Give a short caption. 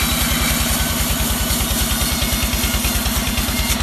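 Engine-driven band sawmill running steadily with an even, rapid low pulse, as teak logs are fed through the blade.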